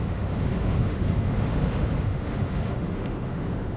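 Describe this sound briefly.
Steady low rumble of wind and road noise inside a moving vehicle in a rainstorm.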